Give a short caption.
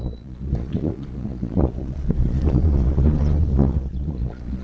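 Wind buffeting an action camera's microphone on a small boat.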